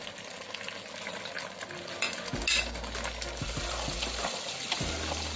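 A wooden spoon stirs freshly added grated okra through a hot, sizzling soup base in a metal pot. About two seconds in, the spoon knocks sharply against the pot twice.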